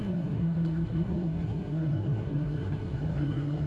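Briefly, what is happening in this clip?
Cabin noise of a Boeing 737-800 rolling along the runway after touchdown: a steady rumble with a low hum from its CFM56 engines that slowly falls in pitch as the aircraft slows.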